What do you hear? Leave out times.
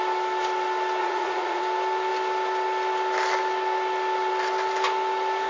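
Power sander running at a steady pitch, sanding the forklift's painted bodywork, with a constant whine over a hiss and a few faint clicks.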